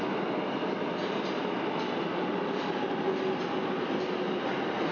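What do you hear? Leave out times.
R160B subway train with Siemens propulsion pulling into the station: a steady rumble of wheels on rail.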